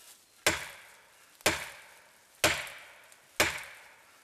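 Fiskars 28-inch chopping axe swung backwards into a hardwood tree trunk in deliberate overstrikes on its composite handle. Five hard strikes about a second apart, each dying away quickly.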